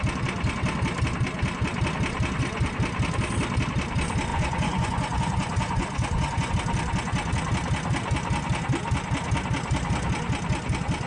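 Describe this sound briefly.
Boat engine running steadily with a rapid, even beat.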